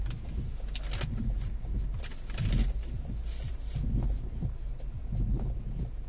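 Steady low rumble of a moving vehicle, with uneven bumps and scattered light clicks over it.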